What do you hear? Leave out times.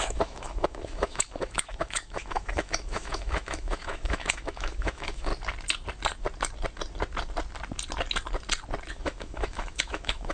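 Close-miked mukbang eating: biting and chewing chewy boneless chicken-feet rings in chili oil, a steady run of small mouth clicks and smacks with a few louder bites.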